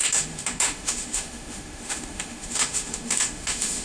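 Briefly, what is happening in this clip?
Light, irregular clicking and rattling of a small steel wire-mesh basket being handled and shaped by gloved hands.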